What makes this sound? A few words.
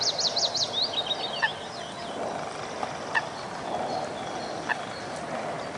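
songbird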